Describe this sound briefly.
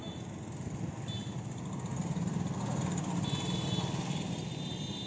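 Street ambience.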